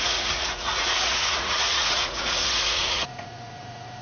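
Shop towel rubbing Danish oil into a walnut board in repeated wiping strokes. It stops abruptly shortly before the end, leaving only a faint hum.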